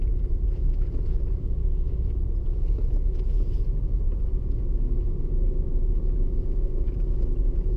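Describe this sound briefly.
Toyota Land Cruiser HDJ80 driving slowly over a rough gravel track, heard from inside the cab: a steady low rumble of its 4.2-litre straight-six turbo diesel and the tyres on the stones.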